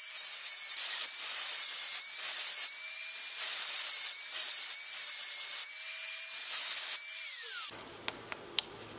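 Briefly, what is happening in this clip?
Angle grinder grinding the steel edge of a camping-axe head.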